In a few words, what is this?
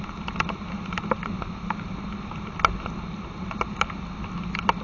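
trail camera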